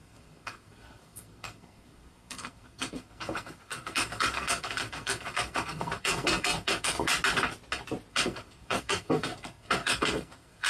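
A hand screwdriver driving a screw into the blade-disc cover of a robotic lawn mower, making quick small clicks and rattles that start about two and a half seconds in.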